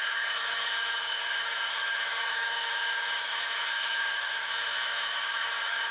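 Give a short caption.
Electric motor of an oil friction-test rig running steadily while a steel sample, loaded by a 1 kg weight on a lever, rubs metal on metal against the oiled rotating part. It makes a constant whine of many steady tones over a grinding hiss.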